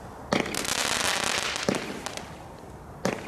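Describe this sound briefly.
Consumer fireworks.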